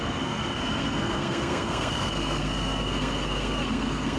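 XPT diesel passenger train pulling out of the station past the platform: carriages rolling by, then the rear diesel power car coming alongside, with a steady rumble and a steady high-pitched whine over it.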